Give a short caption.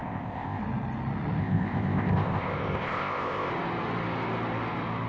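Heavy snowplow truck's engine revving up and pulling away.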